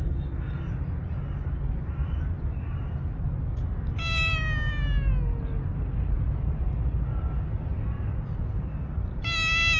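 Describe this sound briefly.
Cats meowing in drawn-out, falling calls.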